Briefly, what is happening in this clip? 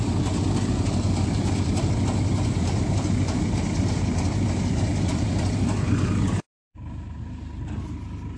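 Tractor-powered groundnut thresher running steadily: a constant engine hum under the noise of the threshing machinery.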